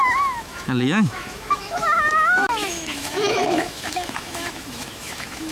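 Baby macaque giving thin, high, wavering squeaks, once near the start and again about one and a half seconds in. A person's voice calls out about half a second in.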